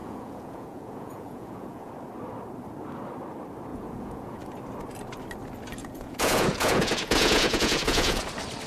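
Film soundtrack of automatic machine-gun fire. After a low, steady background rumble, a long loud burst of rapid shots breaks out about six seconds in, with a second short burst near the end.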